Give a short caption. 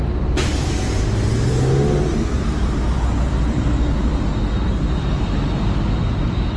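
Road traffic passing close by, under a steady low rumble of wind on a bike-mounted action camera's microphone.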